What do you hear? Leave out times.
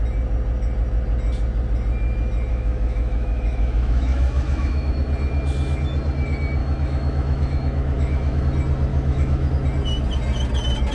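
EMD GP38-2 diesel-electric locomotive's 16-cylinder two-stroke diesel rumbling steadily with a deep throb as it rolls past at low speed.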